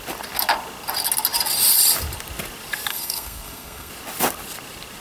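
Light clicks and metallic taps of hands working at a stopped garden-tractor engine, with a brief rustling swish about two seconds in, like a rag being wiped.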